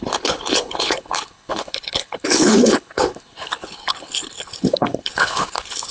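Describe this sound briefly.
Close-miked eating of braised beef bone marrow: chewing and biting, with mouth noises coming in irregular spells.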